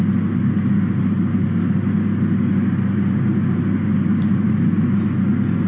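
Steady low background hum with no speech, and two faint clicks about midway.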